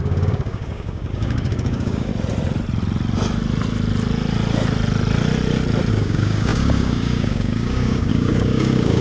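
Motorcycle engine running steadily as the bike climbs a rocky off-road trail; the revs dip briefly about half a second in, then hold.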